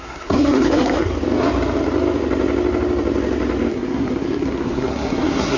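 Honda RC213V MotoGP bike's V4 engine being started: a short spin on the external starter, then the engine fires about half a second in with a loud burst and a couple of throttle blips, and settles to a loud, steady idle.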